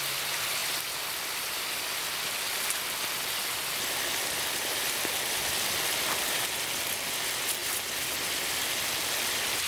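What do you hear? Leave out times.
Meat sizzling and frying on a hot cooking disc over a campfire, a steady high hiss.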